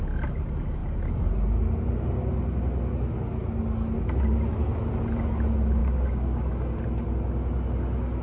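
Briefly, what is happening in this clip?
Bus engine running with road rumble, heard from inside the bus, its note shifting as the bus changes speed.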